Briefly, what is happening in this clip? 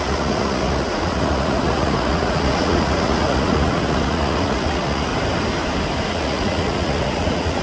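Steady rushing of sea surf and wind, with a low rumble that flutters unevenly underneath.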